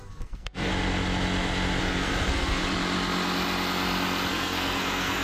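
An electric power tool's motor starts suddenly less than a second in and runs loud and steady at full speed, a hissing rush with a steady hum-and-whine underneath.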